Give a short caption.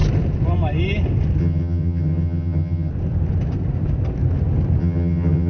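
Car driving on an unpaved dirt road, heard from inside the cabin: a steady low rumble of engine and tyres, with scattered knocks and rattles from bumps in the road.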